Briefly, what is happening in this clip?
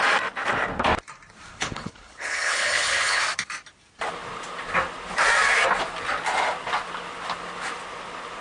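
Work noises at metal stud framing.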